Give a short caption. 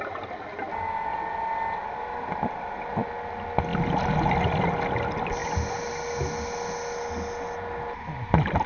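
A surface-supplied diver breathing underwater.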